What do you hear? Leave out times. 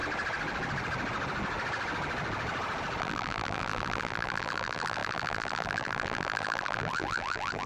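Stacked horn loudspeakers of a competition sound rig blasting a harsh, distorted siren-like sound at full volume.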